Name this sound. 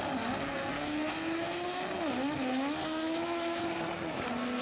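race car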